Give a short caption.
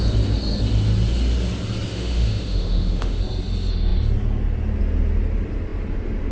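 A LiAZ-4292.60 city bus's diesel engine runs steadily with a low rumble.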